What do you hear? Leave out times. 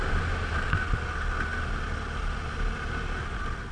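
BMW motorcycle riding along a dirt road, its engine running steadily under wind noise on the helmet-mounted microphone, with a few short knocks from bumps.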